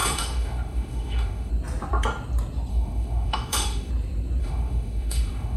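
A spoon or utensil clinking against a dish or bowl about six times at irregular intervals, with a low steady hum underneath.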